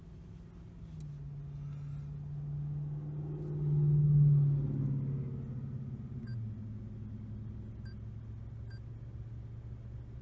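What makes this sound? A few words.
vehicle engine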